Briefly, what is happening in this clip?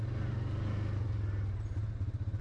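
Engine of an open off-road utility vehicle running at a steady pace while driving, a low, even drone with a regular pulse.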